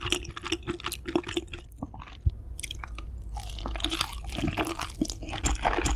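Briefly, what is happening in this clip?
Close-miked wet chewing and mouth sounds: a stream of rapid squishy, smacking clicks from saucy food being chewed.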